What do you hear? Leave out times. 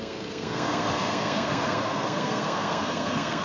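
Small petrol-engined hot-air balloon inflator fan running at a steady hum.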